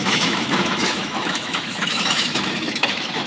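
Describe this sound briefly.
Sany hydraulic crawler excavator working, its diesel engine running steadily under load as the steel bucket digs and scrapes through broken quarry rock, with many short knocks and clatters of stones.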